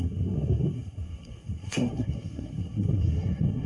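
A single crisp click of a 60-degree wedge striking a golf ball on a full swing, about two seconds in, over a steady low rumble of wind on the microphone.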